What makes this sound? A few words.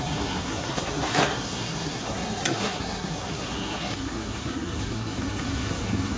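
traffic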